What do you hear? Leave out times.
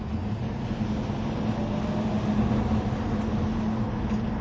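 Vauxhall Monaro's V8 engine running steadily, heard from inside the cabin with road noise, with a steady low hum.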